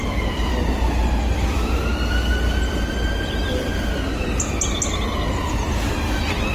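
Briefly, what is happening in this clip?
Emergency vehicle siren sounding a slow wail.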